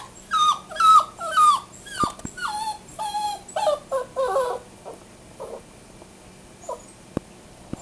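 Young puppy whimpering: a quick run of short, high-pitched cries that each drop in pitch, dying down about five seconds in and coming back briefly near the end. The owner takes the crying for the puppy missing its mother.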